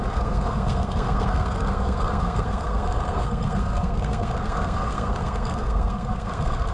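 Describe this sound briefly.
Wind buffeting the microphone with a heavy low rumble, over the steady scraping hiss of a snowboard sliding on packed snow.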